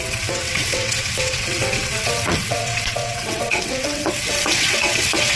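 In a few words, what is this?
frying food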